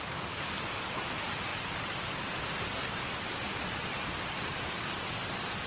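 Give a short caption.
Steady rushing of water cascading over rocks and logs in a woodland creek below a waterfall.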